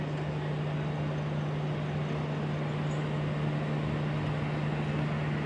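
Steady low hum over a constant rushing noise, unchanging in pitch and level.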